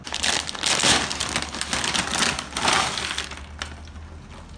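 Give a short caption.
Plastic tortilla chip packet being torn open at its crimped seal and crinkled.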